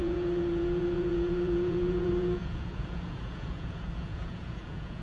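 Porsche 911 Carrera's flat-six engine heard from inside the cabin at high motorway speed, holding one steady droning pitch, then cutting off abruptly about two and a half seconds in, leaving wind and tyre noise.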